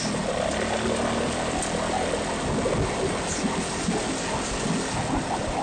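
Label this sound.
quad engine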